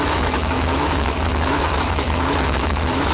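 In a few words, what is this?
boat engine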